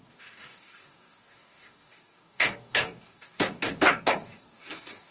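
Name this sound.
hammer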